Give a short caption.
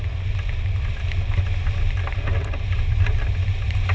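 Wind noise from the airflow of a hang glider in flight buffeting a wing-mounted camera's microphone: a steady low rumble.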